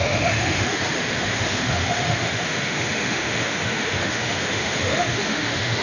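Heavy rain falling steadily: an even, unbroken hiss of downpour.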